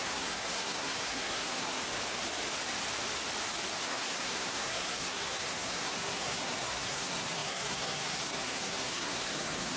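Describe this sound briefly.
Heavy cloudburst rain, a steady hiss of rainfall throughout.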